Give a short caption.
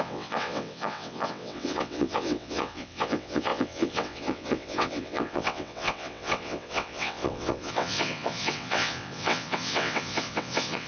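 Food being chopped with a knife on a wooden board.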